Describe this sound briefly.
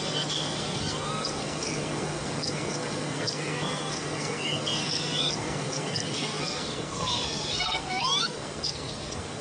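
Northern lapwings calling.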